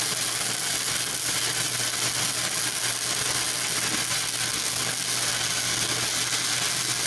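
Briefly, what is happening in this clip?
Hobart Handler 125 flux-core wire-feed welder laying a bead on steel angle iron.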